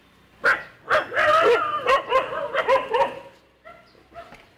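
Stray dogs barking, a quick run of loud barks starting about a second in, then a few fainter barks near the end.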